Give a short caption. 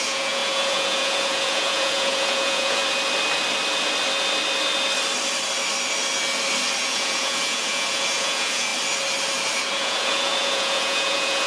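Benchtop table saw running at full speed with a steady high whine.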